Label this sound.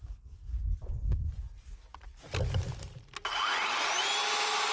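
chainsaw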